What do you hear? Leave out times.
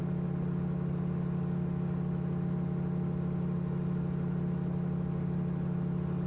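Magni Gyro M16 gyrocopter in cruise flight: its engine and pusher propeller drone steadily at constant power.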